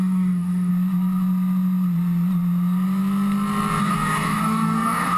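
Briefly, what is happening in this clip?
Honda CBR1000RR's inline-four engine at speed, its note climbing as the rider accelerates and dropping as he rolls off and shifts, several times over.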